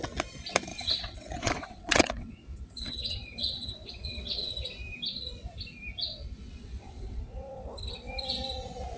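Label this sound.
cat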